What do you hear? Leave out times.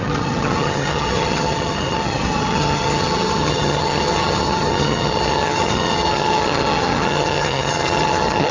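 Engine of the Boston Dynamics LS3 four-legged robot running with a steady drone of several tones, growing gradually louder.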